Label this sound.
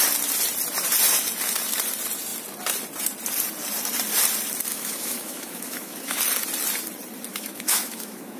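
footsteps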